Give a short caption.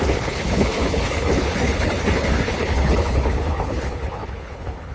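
Mugunghwa passenger train passing at speed, its wheels rumbling and clattering on the rails.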